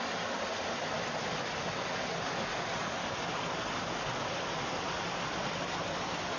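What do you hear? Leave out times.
Shallow water rushing steadily down a sloped concrete spillway, a continuous even rush.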